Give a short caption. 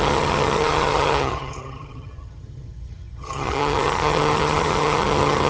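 Small cooling fan of a homemade laptop cooling pad whirring steadily.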